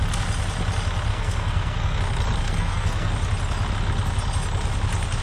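John Deere 1640 tractor's three-cylinder diesel engine running steadily with an even low throb as the tractor moves off.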